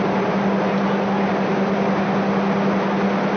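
Passenger train coaches starting to roll past a station platform: an even wide noise of the moving train with a steady low hum running under it.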